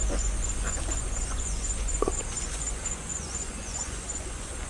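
Bare feet walking through grass over stones, with a few soft knocks and rustles. Behind it runs a steady high chirping that repeats a couple of times a second, over a low rumble.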